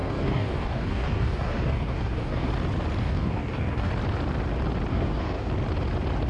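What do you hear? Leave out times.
1967 Triumph Daytona T100R's 500cc parallel-twin engine running under way on the road.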